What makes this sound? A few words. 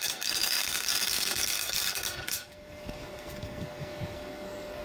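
welder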